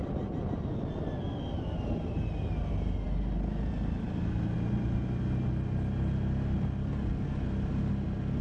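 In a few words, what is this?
ATV engine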